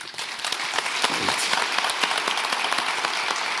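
Audience applauding, building up over the first second and then holding steady.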